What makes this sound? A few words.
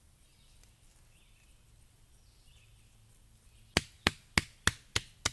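stone knocks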